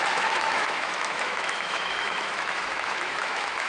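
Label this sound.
applause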